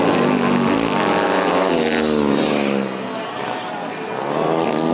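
Motorcycle engine revving, its pitch falling away over the first few seconds, then rising again near the end.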